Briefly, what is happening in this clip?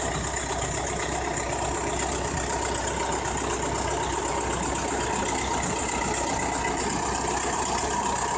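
Crawler bulldozer's diesel engine running under load as its blade pushes wet earth.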